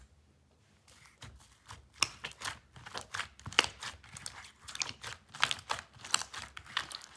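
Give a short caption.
Hands squeezing and pressing soft green slime, making rapid, irregular sticky clicks and wet pops.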